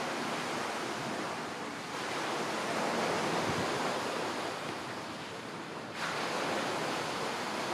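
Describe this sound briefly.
A steady rushing noise that swells and fades slowly.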